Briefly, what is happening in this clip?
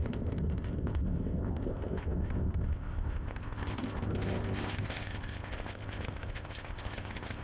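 Strong wind buffeting the microphone with a steady low rumble, over the crunch and rattle of mountain bike tyres rolling on a loose gravel track.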